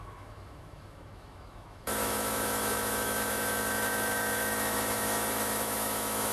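Gravity-feed spray gun hissing steadily while spraying red polyurethane car paint. It starts suddenly about two seconds in, after a quiet stretch.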